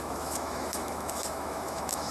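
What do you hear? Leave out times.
Small campfire of wood shavings and thin sticks crackling as it catches.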